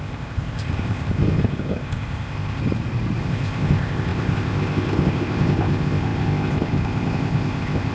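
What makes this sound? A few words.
road traffic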